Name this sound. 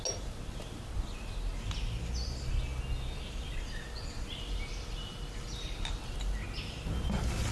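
spoon and pot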